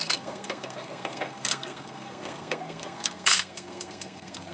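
Hand tools clicking and clanking irregularly against metal parts on the underside of a tractor, with a brief louder scrape about three and a half seconds in, over a faint steady hum.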